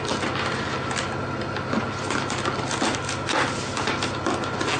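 Hands opening a small cardboard advent-calendar compartment and its packaging: faint, scattered rustles and crisp clicks, a few sharper ones about three seconds in.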